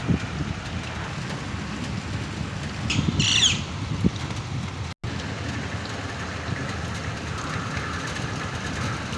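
Steady wind and rain hiss, with wind buffeting the microphone. A bird calls once, briefly, about three seconds in.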